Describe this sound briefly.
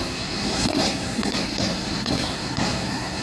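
Aerial fireworks bursting in the sky: about ten sharp bangs at irregular intervals.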